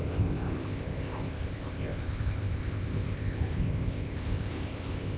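Diesel train locomotive running with a low, steady rumble.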